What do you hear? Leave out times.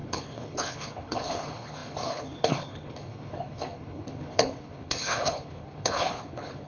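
Slotted metal spatula scraping and tapping against a stainless-steel wok, stirring a thick milk-and-coconut filling as lumps of date-palm jaggery melt into it. The scrapes and clinks come irregularly.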